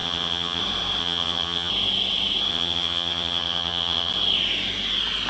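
Butane gas soldering iron running: a steady hiss with a high whistling tone in it, easing a little near the end.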